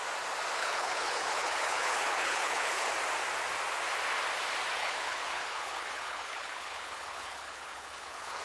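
Ocean surf washing onto the shore: a rushing noise that swells over a few seconds and then fades.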